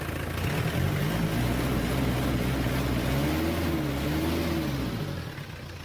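Diesel engine idling steadily, heard close up in the engine bay. Its sound drops in level about five seconds in.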